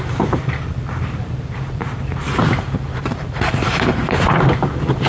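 Soft rustling and light taps of paper as the pages of a book are handled and turned, with a few short sounds bunched from about two and a half to five seconds in.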